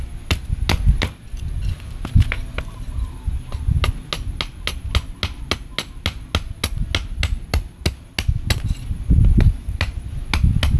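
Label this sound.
hatchet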